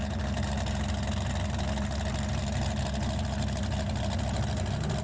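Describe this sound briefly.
Off-road race engines of a monster buggy and a trophy bug.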